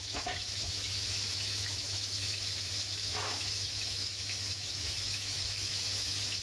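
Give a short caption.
Breaded pork chops sizzling steadily in hot oil in a frying pan, with a few faint pops over an even hiss.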